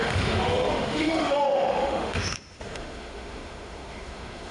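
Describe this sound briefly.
Basketball game in an echoing gym: ball bouncing, sneakers on the hardwood and players shouting.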